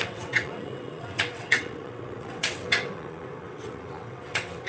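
Kitchen knife chopping a peeled bottle gourd (lauki) into chunks on a chopping board: sharp knocks of the blade hitting the board, coming in four pairs.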